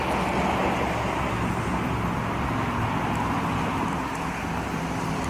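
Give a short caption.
Norfolk Southern diesel-electric locomotives moving slowly, their engines giving a steady low drone that shifts slightly in pitch.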